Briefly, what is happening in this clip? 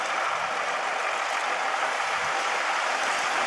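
Farm tractor's diesel engine running steadily under a light load as it slowly backs a boat trailer, over a steady hiss.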